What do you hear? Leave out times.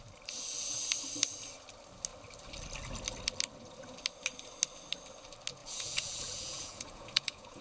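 Scuba diver breathing underwater through a regulator.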